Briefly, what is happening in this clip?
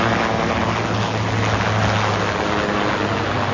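Marine One, a Sikorsky Sea King-type presidential helicopter, flying overhead.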